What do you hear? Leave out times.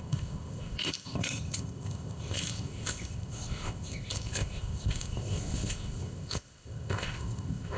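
Metal hand tools clinking and tapping on tractor parts in scattered clicks and knocks.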